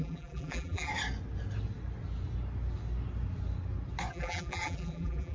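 Kitchen utensils and dishes clinking: two sharp clinks about half a second in, then three more near the end, over a low steady hum.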